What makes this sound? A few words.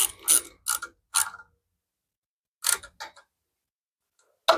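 ratchet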